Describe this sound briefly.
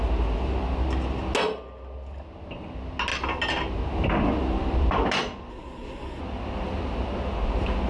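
Steel gearbox parts clinking and knocking as a gearbox main shaft with its gears is handled on the steel bed of a shop press: sharp metal-on-metal knocks at irregular times.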